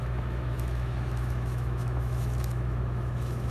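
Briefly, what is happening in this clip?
A steady low rumble, with faint scattered ticks over it.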